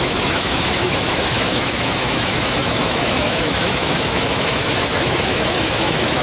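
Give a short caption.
Steady, loud rushing noise.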